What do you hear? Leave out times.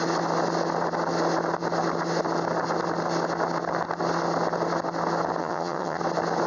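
Motorboat engine running at a steady towing speed, an even drone over the rushing water of its wake.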